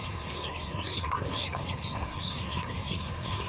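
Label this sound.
duckling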